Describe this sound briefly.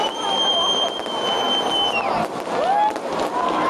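Aerial fireworks going off in a dense string of cracks and pops, with people's voices calling out underneath.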